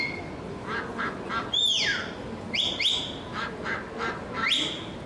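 Shepherd's herding whistle blowing a string of about six sliding commands to a stock dog: a rise and fall at the start, a long falling whistle, two short quick ones in the middle and a rising one near the end. Ducks quack in the gaps.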